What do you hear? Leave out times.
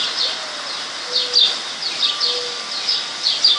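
Several birds chirping and singing together in a dense, steady chorus of short high notes.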